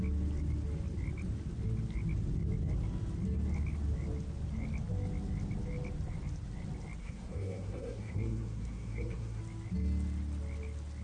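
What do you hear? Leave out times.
Frogs croaking in a chorus of many short, repeated calls over steady rain, with low sustained tones held underneath.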